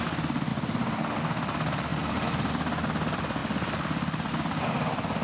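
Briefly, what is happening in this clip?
Sikorsky UH-60 Black Hawk helicopter, its twin turboshaft engines and rotors running loud and steady with a high whine as it descends, hovers and touches down.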